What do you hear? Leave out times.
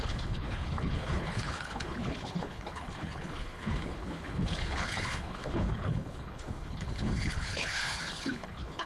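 Wind buffeting the microphone over water moving against a small boat's hull, with a few faint clicks.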